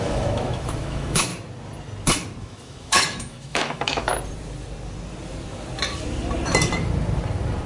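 Steel parts clinking and knocking against steel fixtures and tools as a motorcycle crankshaft and its bearing are moved between holders, about eight sharp metallic clinks with brief ringing, over a steady low rumble in the background.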